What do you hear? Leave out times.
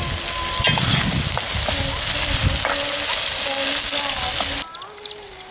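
Onions, green chillies and ginger-garlic paste sizzling in an aluminium pot over a wood fire while a ladle stirs them, with scattered scrapes.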